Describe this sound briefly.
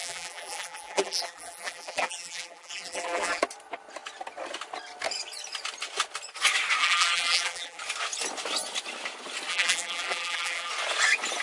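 Masking paper crinkling and rustling and painter's tape being peeled off a freshly painted truck roof, in irregular crackly spells as the masking comes off after the clear coat.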